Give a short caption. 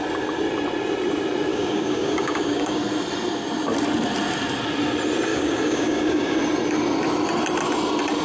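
1985 Black & Decker drip coffee maker mid-brew, gurgling steadily as its heater pushes water up to the filter basket.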